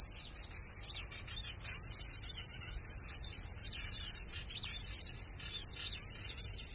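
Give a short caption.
Bird-lure call recording played loudly through a speaker: a dense, unbroken stream of quick high-pitched chirps and twitters, a busy 'ribut' lure meant to draw male sogon birds to lime sticks.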